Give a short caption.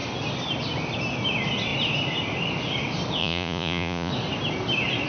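A dense chorus of birds chirping: many short, rapid, overlapping chirps with no pause, over a steady low background hum.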